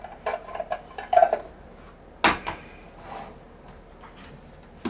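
Hard plastic clicks and clacks of a magnetic one-touch card holder being handled and closed: a quick run of light clicks in the first second and a half, then one sharp snap about two and a half seconds in.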